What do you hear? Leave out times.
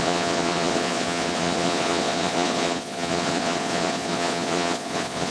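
Steady machine noise.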